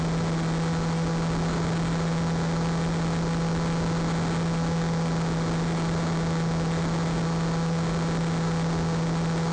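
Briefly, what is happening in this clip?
Wing Dragon 4 radio-control plane's motor and propeller running at a steady, unchanging pitch, a continuous drone over a rushing noise.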